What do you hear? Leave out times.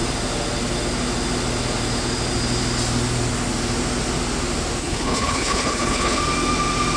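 Excavator diesel engine running steadily.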